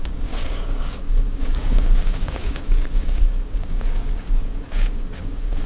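Soft, irregular scratching and rustling of acrylic yarn being drawn through crocheted fabric with a yarn needle while the piece is handled, over a steady low hum.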